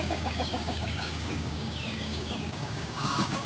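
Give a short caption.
Chickens clucking, with small birds chirping.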